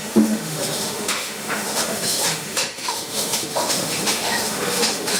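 Steel ladle scraping and knocking against a steel wok in quick, uneven strokes, over the sizzle of diced chicken stir-frying. A sharp knock about half a second in is the loudest.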